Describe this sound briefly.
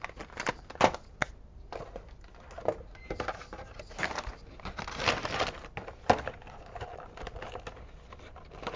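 Thin clear plastic food wrapping crinkling and rustling as it is handled, in irregular bursts with short pauses between them.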